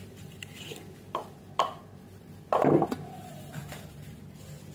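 A few scattered clinks and knocks of metal kitchen utensils and cookware being handled, about four, the loudest near the three-second mark with a short ring after it.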